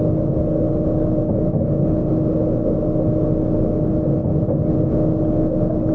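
A 681-series electric multiple unit car (KuMoHa 681-507, Toshiba GTO-VVVF) running along the line, heard from inside the car: a steady rumble of running noise with two constant tones humming over it.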